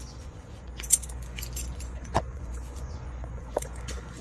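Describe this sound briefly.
Keys jangling on the ignition key ring.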